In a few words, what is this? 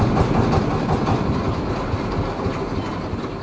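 boat engine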